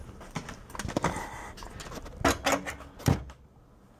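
Handling noise: irregular clicks and knocks as multimeter test probes and the hand-held camera are moved about over the open amplifier chassis, the sharpest knock about three seconds in.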